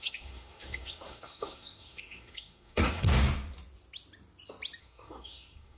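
European goldfinch singing a run of quick chirps, twitters and short rising notes. A loud thump about three seconds in is the loudest sound.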